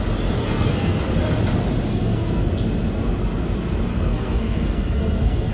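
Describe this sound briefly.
New York City subway train on the BMT Nassau Street line (J/M/Z) pulling out and running away into the tunnel.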